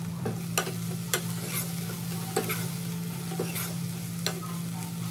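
Chopped spring onions sizzling in a wok while a metal spoon stirs them, the spoon knocking and scraping on the pan at irregular moments, about nine times.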